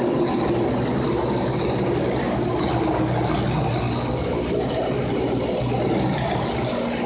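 Rotary tile-and-grout spinner tool spraying water onto tile and vacuuming it back up: a loud, steady hiss of spray and suction.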